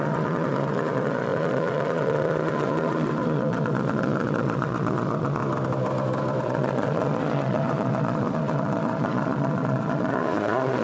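Arctic Cat Hardcore snowmobile's C-TEC2 two-stroke engine idling steadily, freshly started.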